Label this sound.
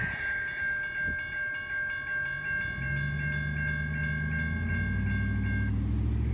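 crossing bell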